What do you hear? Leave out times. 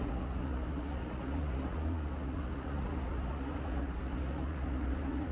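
Irish Rail 29000 Class diesel multiple unit standing at the platform with its diesel engines idling: a loud, steady low drone with a constant hum.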